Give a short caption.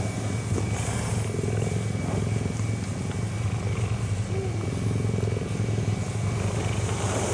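Cheetah purring steadily, a continuous low rumble, while it nuzzles a person's head, with occasional brief scratchy rustles over it. A hand-reared cheetah purring like this is showing contentment and affection toward a person.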